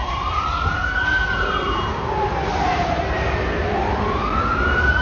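Emergency vehicle siren wailing: one slow rise and fall, then a second rise that starts to fall near the end, over a low rumble of street noise.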